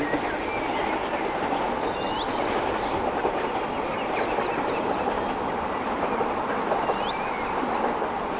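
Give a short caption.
Baldwin-built narrow-gauge steam train running along the far side of a valley.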